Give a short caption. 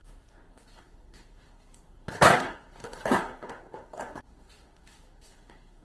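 Plastic electrical parts (modular circuit breakers and relay bases) being taken out of cardboard boxes and set down on a galvanized steel mounting plate: a series of separate knocks and clatters.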